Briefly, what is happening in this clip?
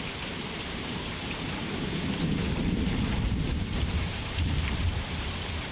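Steady rain falling.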